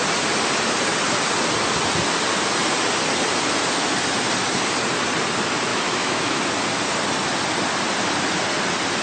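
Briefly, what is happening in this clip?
Large waterfall pouring steadily, a constant even rush of falling water.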